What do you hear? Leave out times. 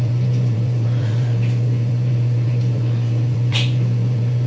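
Steady low hum.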